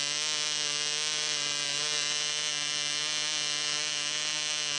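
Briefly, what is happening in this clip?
P.A.W. 149 model diesel (compression-ignition) engine running on a test stand.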